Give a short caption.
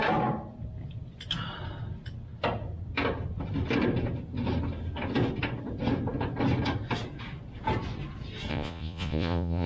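Hand ratchet on a long extension clicking in short, irregular strokes as a fuel-tank strap bolt is run in.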